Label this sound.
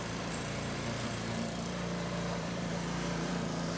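lawn mower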